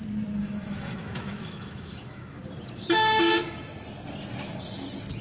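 A vehicle horn toots once, briefly, a little over two and a half seconds in, over a low steady background rumble.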